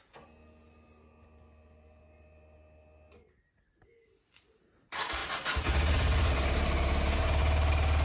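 A click, then a faint steady whine for about three seconds, the fuel pump priming as the ignition comes on. About five seconds in, the Kawasaki Ninja 125's single-cylinder four-stroke engine is cranked by the starter, catches almost at once and settles into a steady idle on its stock exhaust.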